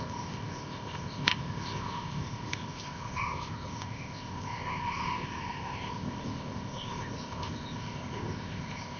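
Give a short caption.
Chickens clucking and a rooster crowing in the background, a few short calls now and then, over a steady low hum. Several sharp clicks stand out.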